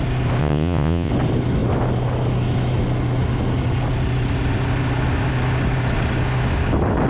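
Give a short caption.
Yamaha MT-03's parallel-twin engine running at a steady cruise, with wind noise on the microphone.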